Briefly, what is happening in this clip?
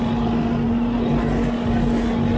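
Huddig 960C6 backhoe loader running steadily while its boom-mounted hydraulic brush cutter spins and mows grass and brush, a steady hum with scattered brief crackles of cut vegetation.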